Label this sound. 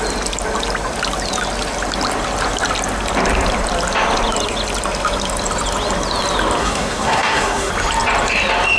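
water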